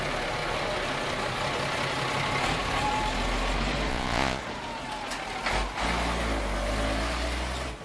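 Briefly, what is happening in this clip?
Star 266 fire truck's diesel engine running as the truck pulls out and drives away.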